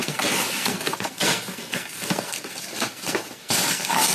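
A cardboard box being slit open along its top seam with a knife and its flaps pulled apart: cardboard scraping and tearing, with a few sharp knocks.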